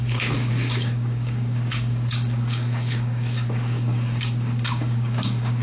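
Wet mouth sounds of eating sauce-covered tentacles: a handful of short smacks and slurps while chewing, over a steady low hum.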